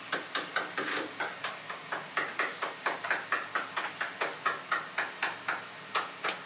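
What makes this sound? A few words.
wooden board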